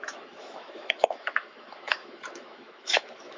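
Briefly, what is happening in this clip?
Pit bull licking and chewing at a plastic chocolate mousse cup held between its paws: irregular wet smacking and licking, with sharp clicks scattered through it.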